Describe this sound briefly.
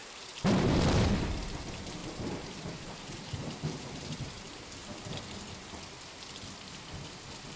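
Heavy rain falling steadily on corrugated tin sheets and leaves, with runoff pouring off a roof edge.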